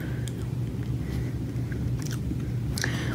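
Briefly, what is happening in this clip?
Someone chewing and crunching a hard Tic Tac mint in the mouth: faint, scattered small crunches and mouth clicks.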